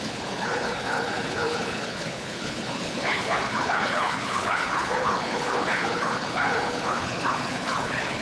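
A dog barking in a quick run of short, high barks that starts about three seconds in and goes on for some four seconds, over the chatter of a busy hall.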